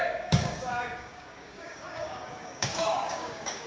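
A football kicked hard on a free kick: one sharp thud about half a second in. Near three seconds there is a second thud with players shouting.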